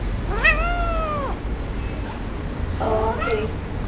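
A domestic cat meowing twice: one long meow about half a second in that rises and then slowly falls, and a shorter, wavering meow near the end.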